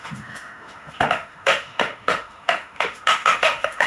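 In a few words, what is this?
whisk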